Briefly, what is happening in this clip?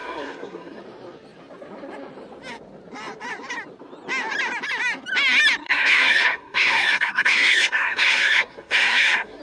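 Penguin colony calling.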